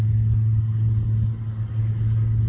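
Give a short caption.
A steady, low engine drone runs under a rough low rumble.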